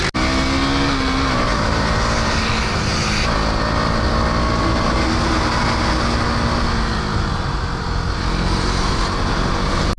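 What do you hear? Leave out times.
KTM Duke 200 single-cylinder motorcycle engine running under way, with heavy wind rumble on the helmet-mounted mic.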